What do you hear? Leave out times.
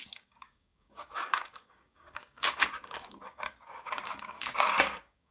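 Small 'cicada' singing magnets clicking and rattling against each other and against a clear plastic blister tray as they are picked out by hand, in a run of quick, irregular clicks with louder clusters.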